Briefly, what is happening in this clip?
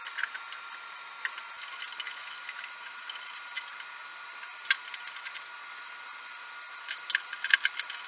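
Scattered light clicks and taps of small parts and tools being handled while an electric unicycle is moved over to a new shell.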